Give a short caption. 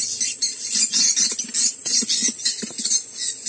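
Swiftlets calling.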